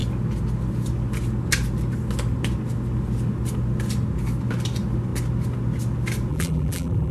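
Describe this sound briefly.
A tarot deck being shuffled by hand overhand, cards slapping and sliding against each other in quick irregular clicks.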